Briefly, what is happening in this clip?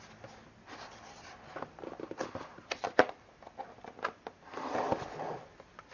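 Hands working at a cardboard box and its lid flap.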